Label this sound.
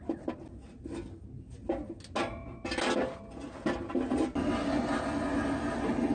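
wood stove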